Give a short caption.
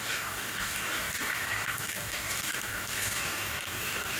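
Close-miked chewing of mouthfuls of dal, rice and potato sabzi eaten by hand: an irregular run of short wet clicks, smacks and small crunches.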